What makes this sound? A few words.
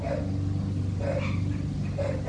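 dog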